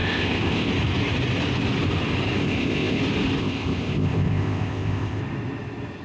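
GWR Class 802 bi-mode train moving away, its underfloor diesel engines and wheel-on-rail noise fading steadily.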